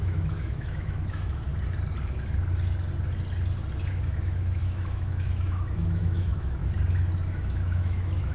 water evacuation tunel, resonance concrete structure